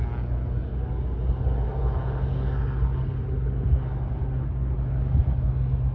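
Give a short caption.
Socata TBM 850's Pratt & Whitney PT6 turboprop engine running at a distance as the aircraft moves along the runway, a steady low hum.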